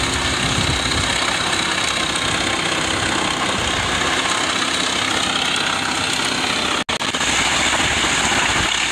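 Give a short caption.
Trailed wood chipper with a hydraulic crane feeding arm, running steadily.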